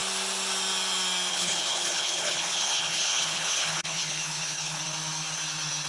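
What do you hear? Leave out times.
Electric angle grinder switched on and cutting into the metal body of an oil spray gun.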